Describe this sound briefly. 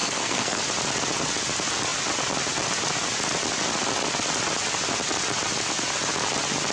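Heavy rain falling steadily on the leaves of the forest canopy, a dense, even hiss that does not let up.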